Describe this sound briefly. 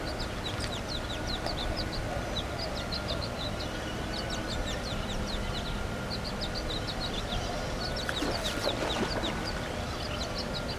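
Birds chirping in quick runs of short high notes, the runs coming again and again, over a steady low background rumble.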